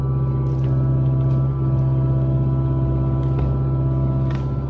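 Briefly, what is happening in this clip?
Kubota KX057-4 compact excavator's diesel engine running steadily under work, with several sharp knocks and cracks of the machine working through wood and debris.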